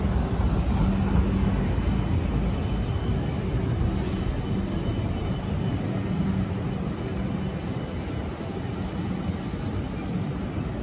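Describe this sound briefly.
City street traffic.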